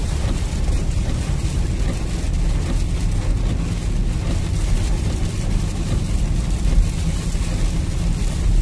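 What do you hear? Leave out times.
Heavy rain beating on a car's roof and windscreen, heard from inside the moving car over the steady rumble of the engine and the tyres on the wet road.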